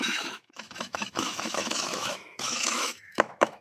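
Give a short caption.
Steel hand trowel scraping over wet cement in a steel tile mould in quick repeated strokes with brief pauses, with light metal clinks.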